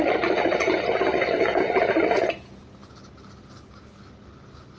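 Cocoyaya Maharaja hookah bubbling for about two and a half seconds as air is pushed through the water in its glass base, then stopping suddenly.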